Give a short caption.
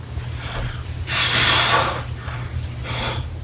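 A man breathing hard through a set of reverse crunches.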